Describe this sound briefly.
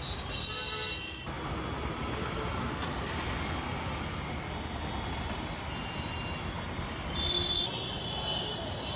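City street traffic: a steady hum of passing motorbikes, cars and auto-rickshaws, with short vehicle-horn beeps sounding several times.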